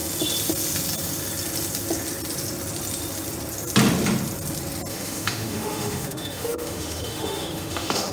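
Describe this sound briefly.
Hot oil sizzling in a frying pan as fried pointed gourd (potol) pieces are lifted out with a metal spatula, with scattered clicks and scrapes of the spatula on the pan.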